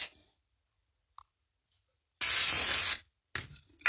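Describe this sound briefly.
Hand sanding a knife part on sandpaper.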